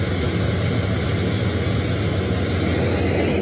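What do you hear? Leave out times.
Steady cabin noise inside a passenger jet: an even, low rushing drone of the engines and air.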